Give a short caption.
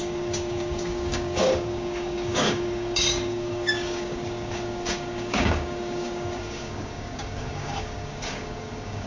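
Arc welding on a steel car subframe.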